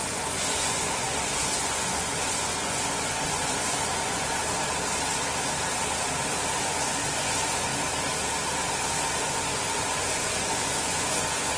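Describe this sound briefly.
Bulleid West Country class steam locomotive standing with steam hissing steadily from it, a continuous even hiss with no beats or breaks.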